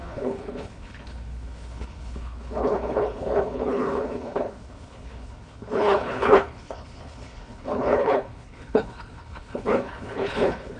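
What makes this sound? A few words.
voice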